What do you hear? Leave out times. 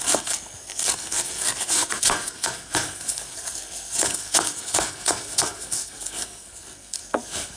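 Knife slicing a head of cabbage into thin shreds on a plastic cutting board: sharp cuts come in irregular runs with short pauses between them.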